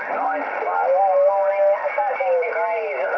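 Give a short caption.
Single-sideband amateur radio voices on the 40 m band, received by a Yaesu FT-818 and played through a small Bluetooth speaker: thin, narrow-band speech over steady background hiss. At times the voices slide in pitch as the radio is retuned across the band.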